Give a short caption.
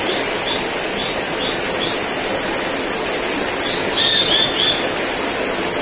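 Steady rushing of a wide river's flowing water.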